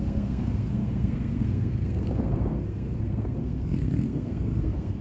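Vehicle engine running steadily with a low rumble as it travels along a road.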